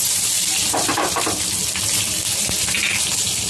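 Green chillies and curry leaves sizzling in hot oil in a nonstick pan, with a few crackles. Just before the end, water is poured into the hot oil and the sizzling gets louder.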